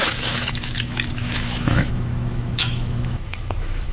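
Aluminium foil crinkling and rustling as it is handled, loudest in the first two seconds, over a low steady hum that stops about three and a half seconds in. A few sharp clicks near the end.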